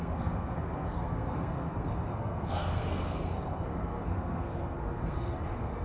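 A man lifting dumbbells lets out a short, forceful breath through the nose a little under three seconds in, over a steady low outdoor rumble.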